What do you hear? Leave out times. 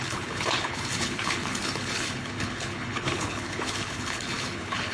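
Hands opening and handling a plastic penguin toothpick dispenser and its packaging.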